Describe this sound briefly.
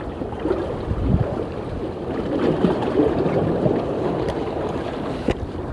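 Strong wind buffeting the microphone in gusts, over the wash of sea waves against the shore rocks.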